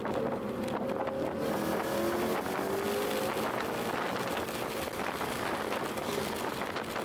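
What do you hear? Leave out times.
Ford Mustang GT's Coyote V8, breathing through longtube headers, pulling hard under acceleration, heard from inside the car with wind noise.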